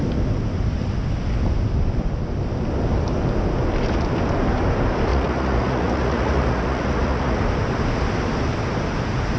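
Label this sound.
ocean surf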